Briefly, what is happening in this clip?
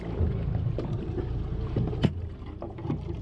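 Irregular sharp knocks of a knife chopping baitfish on a plastic cutting board.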